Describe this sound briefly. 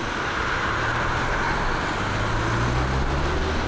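Road traffic on a busy city street: a steady rush of passing cars.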